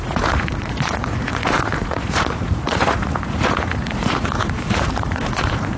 Sound effects > Human sounds and actions
Walking on gravel. Recorded with a Zoom H1essential